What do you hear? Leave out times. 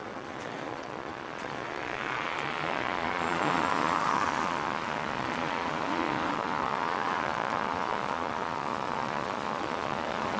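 City road traffic.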